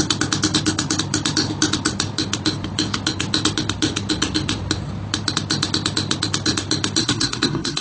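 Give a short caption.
Palette knife mixing thick wet acrylic paint: rapid sticky clicking and smacking as the blade presses into and lifts off the paint.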